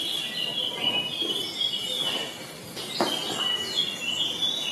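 A songbird singing two short phrases of quick, high chirping notes, with a couple of light knocks in between.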